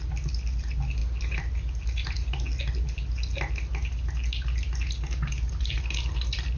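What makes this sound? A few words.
dripping tap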